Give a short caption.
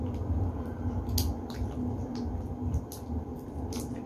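Eating sounds: whole cooked shrimp being peeled by hand and chewed, a scatter of small clicks and crackles from shells and the plate over a steady low hum.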